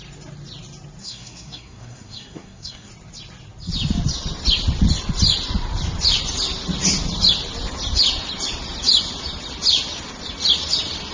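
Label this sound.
bird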